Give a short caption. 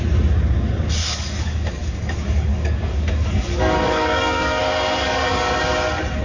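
Diesel locomotives of a loaded BNSF grain train running past with a loud low rumble.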